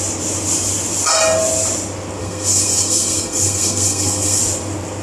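Plastic-gloved hands rubbing and working raw ground meat in a bowl, a soft continuous rustle, over a steady low hum. About a second in there is one sharp clink that rings briefly.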